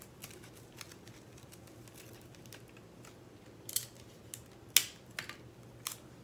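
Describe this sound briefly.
Hands handling craft materials, pipe cleaners and a foam pool noodle: scattered light clicks and taps.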